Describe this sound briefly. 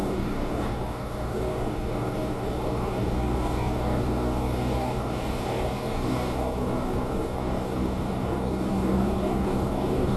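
Mercedes-Benz Citaro facelift city bus's rear-mounted engine idling steadily while the bus stands at a stop.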